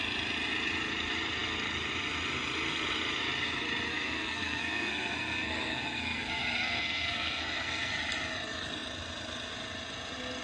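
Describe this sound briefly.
Ride-on lawn mower engine running steadily as the mower is driven across the lawn.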